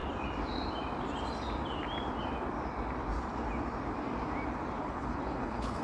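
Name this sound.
birds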